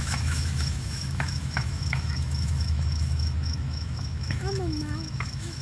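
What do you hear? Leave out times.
A cricket chirping in a steady, even pulse over a low rumble, with a few faint rustles of dry grass.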